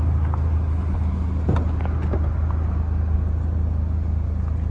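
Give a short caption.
Turbocharged 2.0-litre four-cylinder engine of a 2009 Chevy HHR SS idling steadily, a low even hum.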